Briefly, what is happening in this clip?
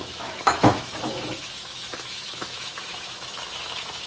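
Milkfish frying in a pan of hot oil, a steady sizzle without spitting, since the fish was dusted with a little flour.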